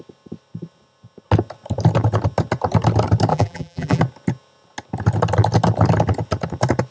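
Typing on a Mac computer keyboard: a few scattered key clicks, then two runs of rapid key clicks, each about two and a half seconds long, with a short pause between them.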